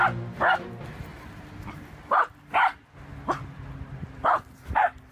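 Hungarian Pumi barking at sheep across a field: about eight short, sharp barks, mostly in quick pairs.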